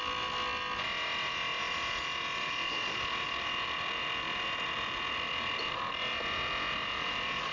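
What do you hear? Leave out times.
Small DC-motor compressor and cooling fan of a homemade refrigeration plate running with a steady high-pitched whine.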